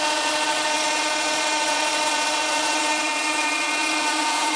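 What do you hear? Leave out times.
Triton router running at high speed while surfacing a rough walnut slab on a flattening jig: a steady high whine whose pitch sags briefly under load a couple of times.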